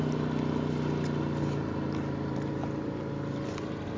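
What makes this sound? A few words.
motorboat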